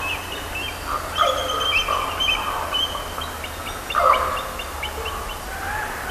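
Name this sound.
animal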